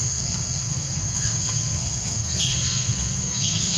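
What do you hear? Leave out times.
Insects drone steadily at two high pitches.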